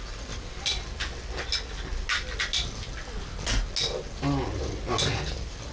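Two Beyblade spinning tops spinning in a plastic stadium and clashing, giving sharp clacks about once a second, with a quick cluster of hits around the middle.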